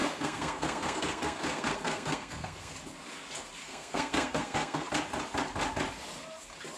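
Pigs feeding at a trough on a wet mash of ground grain: rapid, irregular wet smacking and chomping, with low grunts at times.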